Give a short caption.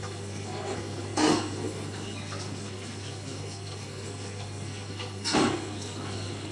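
A man sipping and tasting beer: about half a dozen short wet mouth sounds of sips, swallows and lip smacks, and the glass set down on the table, over a steady low hum.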